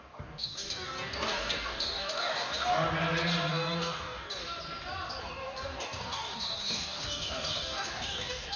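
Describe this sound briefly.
Many spectators talking and shouting in a gymnasium, with a basketball bouncing on the hardwood court during play.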